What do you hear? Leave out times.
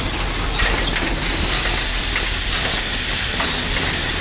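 Automated production-line machinery running: a steady hiss over a low hum, with frequent irregular clicks and clatter of moving parts.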